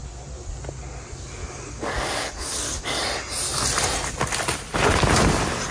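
A hunter's breathy, snorting deer call blown through cupped hands, in several bursts with no clear pitch. A louder noisy burst about five seconds in.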